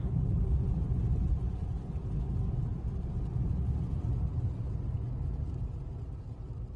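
Inside a moving car on a wet highway: steady low rumble of engine and tyre noise, fading out over the last couple of seconds.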